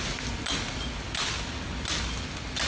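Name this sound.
clicks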